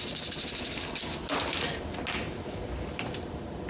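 Hands handling thin wooden oar cut-outs on a painted wooden sign: quick light scratching for about a second and a half, then a few scattered small clicks and taps.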